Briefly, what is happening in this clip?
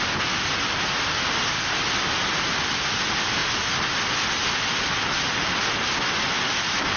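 A 500 W fiber laser cutting 1 mm stainless steel sheet.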